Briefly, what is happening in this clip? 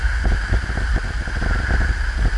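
A steady rush of sliding over packed snow, with short scrapes and wind rumbling on a moving action camera's microphone.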